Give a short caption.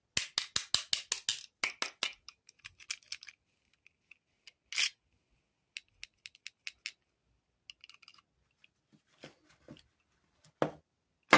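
Hands handling plastic fashion dolls and their dresses: scattered clicks, taps and rustles.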